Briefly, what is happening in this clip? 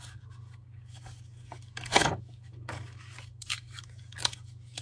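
Sublimation paper being peeled off a freshly pressed coaster with gloved hands: scattered short crackles and rustles.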